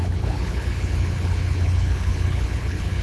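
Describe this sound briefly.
A cordless drill with a step bit cuts through a steel motor-mount rail to make a new mounting hole, over a steady low hum.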